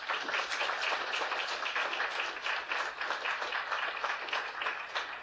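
Audience applauding: a dense patter of many hands clapping that starts at once and thins out near the end.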